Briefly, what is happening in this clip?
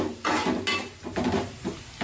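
Kitchen clatter from cooking.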